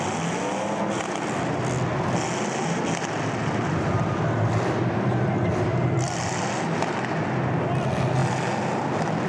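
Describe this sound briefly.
Demolition derby cars' engines running loudly and continuously across the arena floor.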